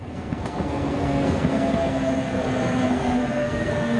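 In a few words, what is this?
train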